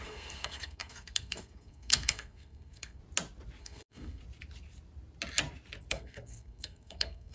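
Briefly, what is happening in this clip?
Irregular sharp clicks and small taps of plastic and metal as the safety clip and quick-connect fitting on a car's fuel line are worked loose by hand and tool, with about five louder clicks among the softer ones.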